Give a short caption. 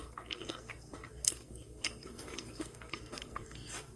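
Close-up eating sounds: curly fries bitten and chewed, many small crisp crunches and wet chewing.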